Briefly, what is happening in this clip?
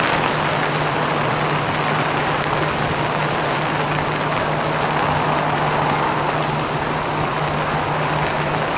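Steady rain falling, an even, continuous hiss of drops, with a faint low steady hum underneath.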